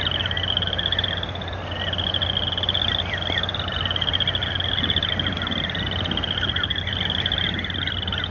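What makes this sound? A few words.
frogs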